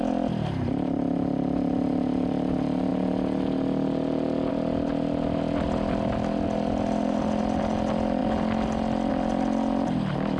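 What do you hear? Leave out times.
Kawasaki Ninja 400's parallel-twin engine running under way, its note holding steady and slowly rising, with four brief dips in pitch that quickly recover.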